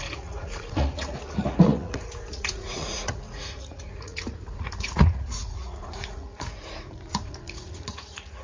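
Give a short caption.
A person eating rice and pork curry with the fingers: chewing and mouth smacking, with fingers working the rice on a steel plate, and irregular short clicks.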